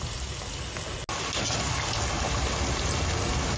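Chebakia dough deep-frying in hot oil: a steady sizzling hiss with small pops, which turns suddenly louder about a second in.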